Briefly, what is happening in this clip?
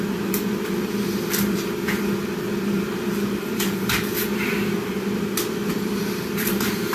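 Burpees on an exercise mat.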